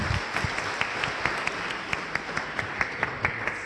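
Audience applause: many hands clapping together with sharp individual claps standing out, dying down near the end.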